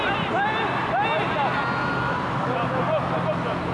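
Short shouts and calls from football players and spectators across an open pitch, several voices overlapping, with a faint steady low hum underneath from about halfway.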